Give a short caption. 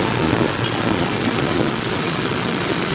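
Steady rumble of road and engine noise from a moving vehicle, with wind on the microphone.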